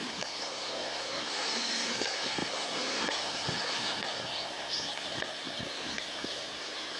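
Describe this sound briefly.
Outdoor background noise with many short, high chirps like small birds calling.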